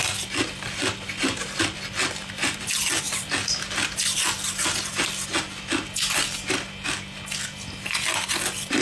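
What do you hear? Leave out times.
Hard clear ice being chewed close to the microphone.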